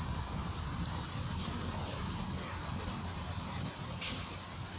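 A faint, steady, unbroken high-pitched whine over a low outdoor rumble, with a short falling chirp about four seconds in.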